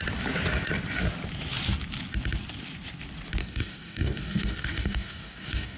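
Dry pine needles and twigs crackling and rustling as a gloved hand digs through the forest-floor litter to pull up a mushroom, with irregular sharp snaps throughout.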